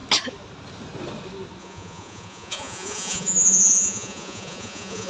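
A short, high-pitched squeal about three and a half seconds in, the loudest sound here, over a steady low hum, with a sharp click just before half a second in.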